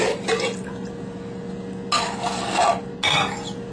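A metal spoon scraping and knocking against a can and a mixing bowl as condensed cream of mushroom soup is emptied out for gravy. It comes as a few short, separate scrapes and clinks, the loudest a little after three seconds in.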